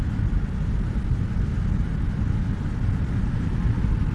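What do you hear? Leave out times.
Steady low rumble of a moving car heard from inside the cabin: tyre and wind noise from rolling along the road.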